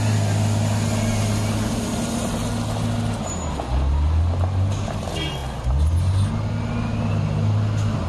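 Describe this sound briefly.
Diesel engine of a Hindustan wheel loader working close by, its note dropping and rising again several times as the loader scoops and lifts crushed stone. A few bursts of hiss stand out.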